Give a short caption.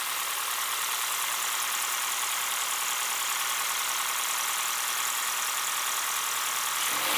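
A car on the move: steady road and engine noise.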